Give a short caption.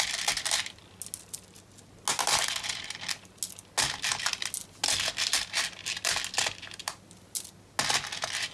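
Small plastic beads clicking and rattling against each other and a plastic surface as fingers rake through a loose pile and pick beads out, in irregular bursts of small clatters.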